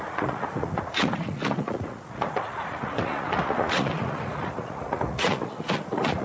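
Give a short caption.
Battlefield gunfire: a dense, continuous stream of rifle and machine-gun shots mixed with heavier artillery booms, with sharper individual cracks standing out at intervals.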